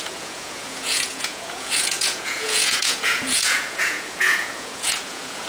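Scissors snipping through the braided weave hair, a run of short, irregular snips as the weave is hacked off.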